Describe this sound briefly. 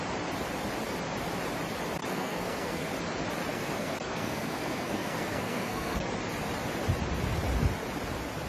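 Torrential rain and rushing floodwater, a loud steady hiss of water.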